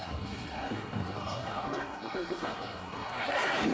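A basketball dribbled on a hardwood gym floor, several bounces in the first second and a half, under voices echoing in the gym. The noise in the gym swells louder near the end.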